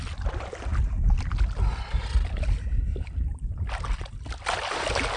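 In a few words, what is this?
wind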